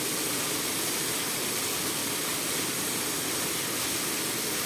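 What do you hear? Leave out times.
Water pouring steadily over the stone sill of a water gate in a continuous rush.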